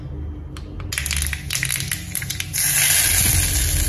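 Mustard seeds and a dried red chilli crackling in hot oil for a tempering (tadka). Popping begins about a second in, and a steady sizzle takes over near the end.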